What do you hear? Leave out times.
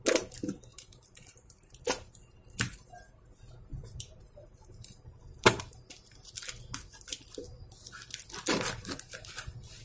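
A cardboard parcel wrapped in packing tape and plastic film being cut open with a utility knife and torn apart by hand. Irregular tearing, scraping and crinkling, with sharp cracks scattered throughout.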